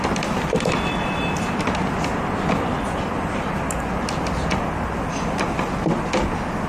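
Light handling sounds at an enamel mixing bowl: a few short knocks and clicks over a faint steady background hiss. The loudest knock comes a little after five and a half seconds in.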